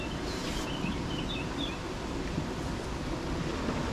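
Steady rushing noise of flowing river water, with a few faint high chirps in the first two seconds.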